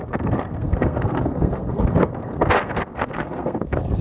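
Wind buffeting the camera's microphone in loud, uneven gusts, a rumbling, blustery noise.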